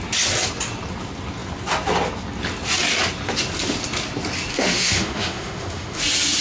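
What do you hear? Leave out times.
Breaded sweet potato grits cakes handled over a deep fryer: several brief swishes and scrapes.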